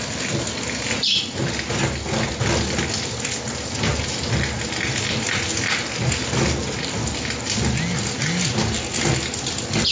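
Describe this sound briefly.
Steady rain falling on roofs and pavement, a constant hiss full of small dripping ticks.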